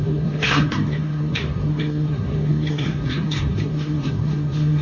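Light metallic clicks and ticks of bolts, nuts and washers being handled and fitted by hand to a metal motor plate on a steel frame, with a louder click just under a second in and a run of small ticks in the middle. A steady low hum sits underneath.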